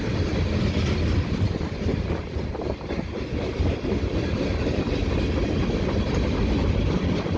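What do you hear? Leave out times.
CN freight train of tank cars and covered hoppers rolling past in a steady rumble, with the clickety-clack of steel wheels over the rail joints.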